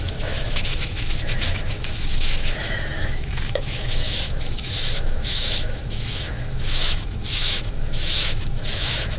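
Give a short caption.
Hands rubbing and scratching something close to the microphone.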